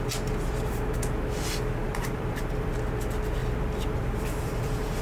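Trading cards being handled and flipped through by hand: faint scattered clicks and rustles of card stock, over a steady low hum.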